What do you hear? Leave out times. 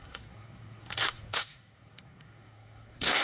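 Saiga-12 semi-automatic shotgun being reloaded and fired: light metal clicks and a sharp clack as the detachable feeder is swapped and the bolt is sent home.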